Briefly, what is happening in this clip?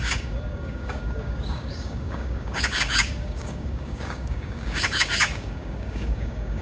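Oriental magpie (Pica serica) giving its harsh chattering call.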